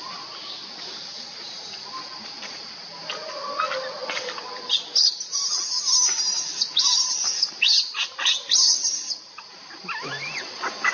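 Baby macaque giving high-pitched distress squeals and shrieks, a run of rising-and-falling cries about halfway through, while its mother handles it. Before the cries and after them a steady high insect drone is heard.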